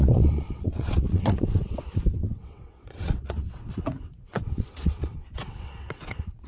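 Hoof knife paring horn from a horse's sole and frog: a run of scraping cuts, loudest in the first second or so, then scattered short scrapes and clicks.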